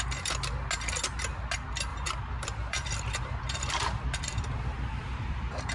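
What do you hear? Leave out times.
Red hand pitcher pump on a freshly driven sandpoint well being worked by its handle, with repeated metallic clanks and knocks from the handle and plunger.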